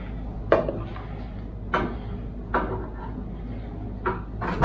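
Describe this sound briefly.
A measuring cup knocking against the rim of a ceramic bowl while scooping mashed strawberries, and against a stainless steel pot as each cupful is emptied in.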